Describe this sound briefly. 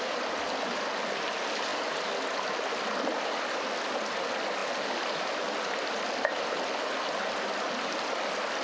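Steady rushing of running water, like a stream.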